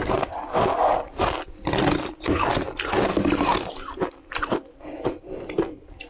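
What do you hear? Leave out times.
Close-up crunching and chewing of shaved frozen ice, bite after bite in irregular crackly bursts, with a metal spoon scraping shavings off the frozen block in a glass dish.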